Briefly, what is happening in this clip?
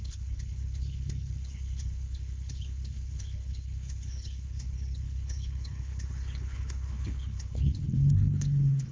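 Muffler-deleted 3.5-litre V6 Honda Accord exhaust running with a steady low drone, with a light ticking throughout.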